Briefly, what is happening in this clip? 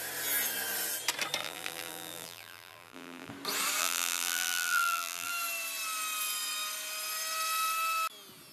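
Dong Cheng plunge router running with a steady high whine as it cuts a profile along the edge of a pine board.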